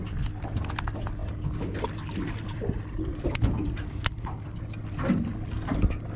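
Water lapping and splashing against the side of a fishing boat, over a steady low hum, with small irregular knocks and two sharp clicks about three and a half seconds in.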